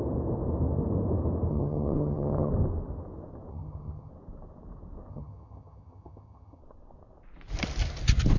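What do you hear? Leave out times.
Slowed-down audio of a Losi Tenacity RC truck driving off a dirt pile and backflipping: a deep, muffled rumble of its motor and tyres on dirt, lowered in pitch by the slow motion.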